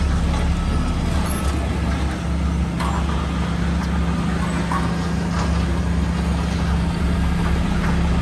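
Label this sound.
bulldozer engine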